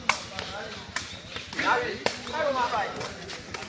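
Sepak takraw ball kicked three times in a rally, sharp smacks about a second apart, starting with the serve, with spectators' voices calling out between the kicks.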